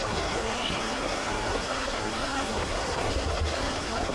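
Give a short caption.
Shallow rocky stream trickling steadily.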